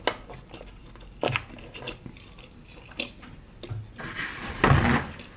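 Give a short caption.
Close-miked chewing of a mouthful of food with the mouth closed: soft wet smacks and clicks at an irregular pace.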